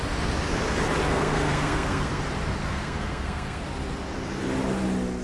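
Steady low rumbling background noise, with faint sustained low tones coming in about four and a half seconds in, fading out at the very end.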